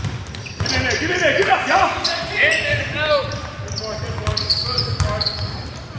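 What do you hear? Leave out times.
Basketball bouncing on a hardwood gym floor during live play, with players' voices, all echoing in a large gym hall.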